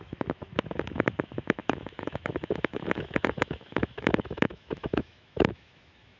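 Dense, irregular crunching and crackling of dry ground and brush underfoot as someone walks along the bank, with one louder crack just before it stops, about five seconds in.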